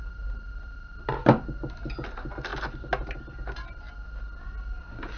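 Handling noise: scattered knocks and rubbing, the sharpest knock about a second in, over a steady low hum and a faint steady high tone.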